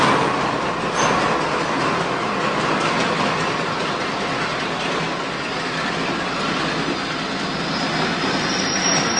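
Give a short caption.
A diesel-hauled passenger train running past close by, its coaches giving a steady loud rumble.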